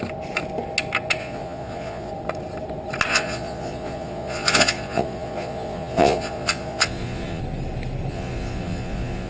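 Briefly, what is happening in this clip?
Scattered sharp metallic clicks and knocks from hand work under a motorcycle's engine during an oil change, over a steady low hum.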